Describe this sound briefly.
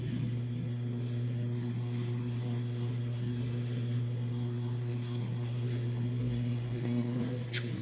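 Rosco 350 three-spindle paper drill running, its motor and spindles giving a steady, even hum.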